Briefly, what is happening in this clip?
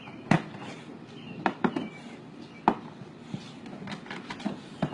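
Hard plastic kiddie pool being tugged by an English bulldog biting its rim, scraping and knocking irregularly against the doorway and the ground.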